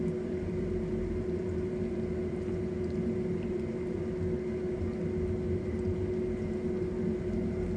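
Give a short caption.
Spring rolls deep-frying in a pot of oil, the oil bubbling and sizzling steadily, under a constant appliance-like hum with one steady tone.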